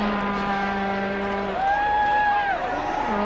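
A horn sounds two long, steady, low blasts, with a higher held tone between them, over the hubbub of a street crowd.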